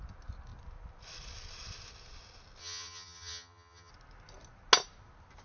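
Tools and a small metal part being handled on a wooden workbench: two short scrapes, then one sharp metallic clink about four and a half seconds in.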